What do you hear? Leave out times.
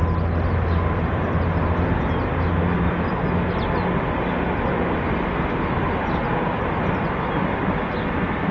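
A diesel locomotive's engine running steadily with a thin whine above it, slowly fading.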